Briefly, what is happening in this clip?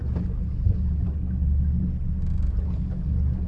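Small boat's outboard motor running at slow trolling speed, a steady low hum throughout, with water washing against the aluminium hull. A few knocks from the boat.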